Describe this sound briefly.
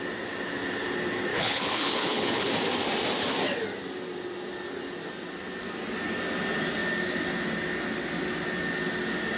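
The battery-powered electric fan of a PIEPS JetForce avalanche airbag runs steadily with a thin whine.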